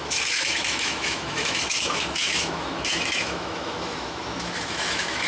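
Plastic toy train track pieces and toy trains clattering as a toddler handles them: a series of short rattling clatters, busiest in the first few seconds and softer near the end.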